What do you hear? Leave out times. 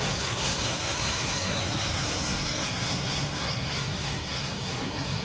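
Saab 340B's two General Electric CT7 turboprop engines shutting down.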